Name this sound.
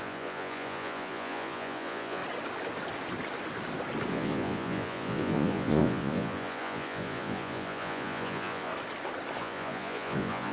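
running water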